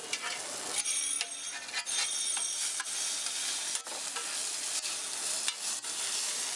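Beef chaap frying in oil on a large flat metal griddle, with a steady sizzle. A metal spatula clinks and scrapes against the griddle every second or so as the pieces are stirred.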